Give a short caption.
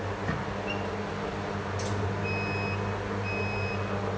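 Electric cooktop beeping.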